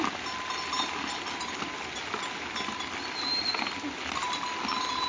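A herd of pigs foraging and rooting through wet vegetation, with scattered small clicks and rustles. A short falling squeal comes about a quarter of half a second in.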